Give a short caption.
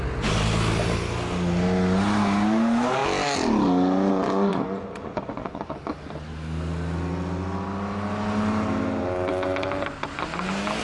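Several performance cars accelerating hard away one after another, engines revving up through the gears with breaks at each shift.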